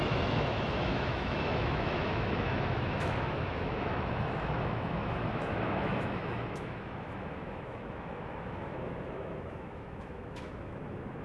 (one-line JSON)
{"title": "Tudor Rd, London, UK - Royal Air Force 100th Anniversary Flyover, Tudor Road Hackney, 10.07.18", "date": "2018-07-10", "description": "Recording of Royal Air Force 100th Anniversary Flyover, Tudor Road, Hackney, 10.07.18. Starts off with quieter plane formations, building to very loud.", "latitude": "51.54", "longitude": "-0.05", "altitude": "17", "timezone": "Europe/London"}